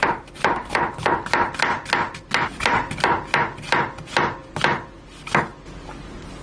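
Kitchen knife slicing button mushrooms on a wooden cutting board: sharp knocks of the blade meeting the wood at about three a second, ending with a last cut about five seconds in.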